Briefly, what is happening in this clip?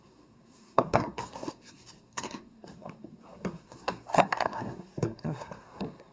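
Unboxing handling noise: a small speaker, its cardboard box and paper manual being picked up and moved, with irregular clicks, knocks and rustling.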